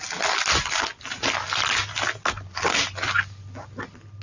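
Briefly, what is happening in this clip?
Plastic bubble mailer being torn open and handled.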